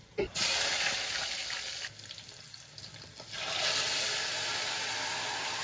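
Hot oil sizzling in a steel pot as oil is poured in over onions, starting sharply about half a second in. A louder, steady sizzle begins about three and a half seconds in as a blended red paste is tipped into the hot oil.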